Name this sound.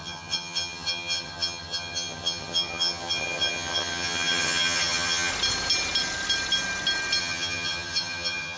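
crossing bell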